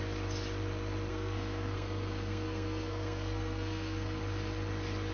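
Small 12 V electric pesticide-sprayer pump running under load, a constant even hum.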